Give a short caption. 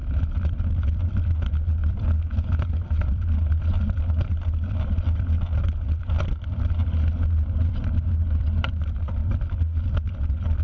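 A mountain bike ridden fast on a muddy dirt forest track, heard from a handlebar-mounted action camera: steady wind buffeting and low rumble on the microphone with tyre noise and frequent small clicks and rattles from the bike over bumps.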